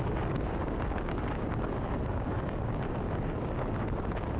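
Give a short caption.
Motorcycle engine running at road speed under loud wind rush over the microphone.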